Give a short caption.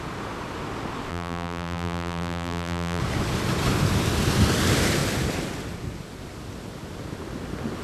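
Sea water washing and lapping, with wind on the microphone.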